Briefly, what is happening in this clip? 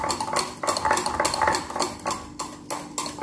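Stainless-steel wire whisk beating a thick creamy mixture in a glass bowl.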